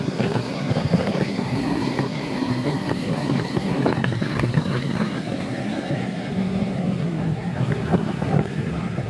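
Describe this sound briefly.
Motorbike engine running steadily under way, with many irregular knocks over it.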